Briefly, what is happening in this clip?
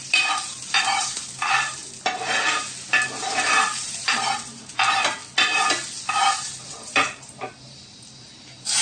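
Mustard seeds, dried red chillies and curry leaves sizzling in hot coconut oil for a sambar tempering.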